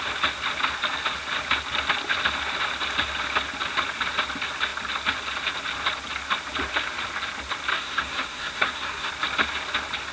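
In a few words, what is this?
boat motor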